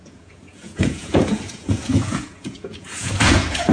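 After a second of near silence, scuffling and bumping, then two loud thumps about half a second apart near the end, as a dog and a cat jostle against a cardboard carton.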